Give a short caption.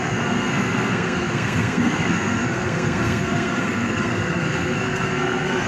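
R188 subway train running through a tunnel, heard from inside the front car: a steady, loud rumble of wheels on rail, with faint tones that slowly slide in pitch.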